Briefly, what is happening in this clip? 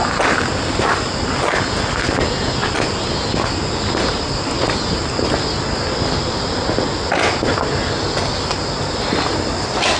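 Footsteps walking on a path, a series of irregular steps, over a steady high-pitched drone of insects.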